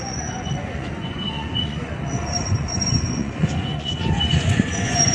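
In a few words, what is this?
freight train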